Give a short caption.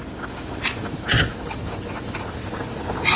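Kitchen utensil knocking against a cooking pot: four short sharp taps as the spice mix goes into the boiling butter.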